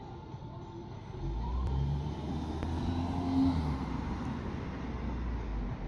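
A motor vehicle passing on the street, its low engine rumble building from about one and a half seconds in, loudest around the middle, then easing off.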